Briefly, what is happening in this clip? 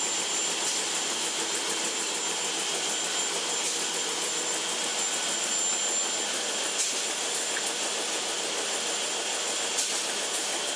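Fameccanica FNL sanitary napkin production line running steadily: a loud, even machine din with a thin high whine throughout and occasional faint ticks.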